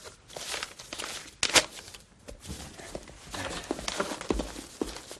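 A stack of papers rustling as it is gathered up and handled on a desk, with light knocks and a few footsteps.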